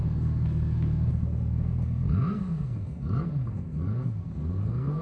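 Sport motorcycle engine running at a steady speed, then revved in about four quick blips, the pitch rising and falling each time, over the last three seconds.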